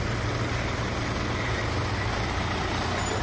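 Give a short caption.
Heavy diesel engine running steadily.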